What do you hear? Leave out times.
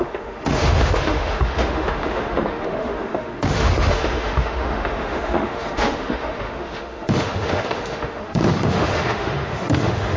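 Daytime fireworks display.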